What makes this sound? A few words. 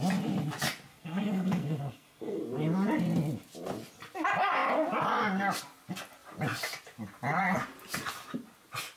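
dog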